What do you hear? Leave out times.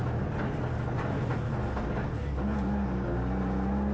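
Ford Fiesta Rally3's turbocharged three-cylinder engine driven hard on a rally stage, its pitch climbing and dropping in steps as it shifts through the gears, with stretches held at steady revs.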